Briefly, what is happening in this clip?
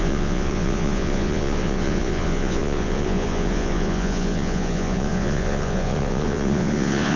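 CAT diesel engine of a Challenger SP115B self-propelled swather idling steadily.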